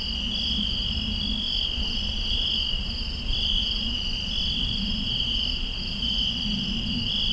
Refuge Krevatia, Μπαρμπαλά, Dion, Greece - Late night mountain insects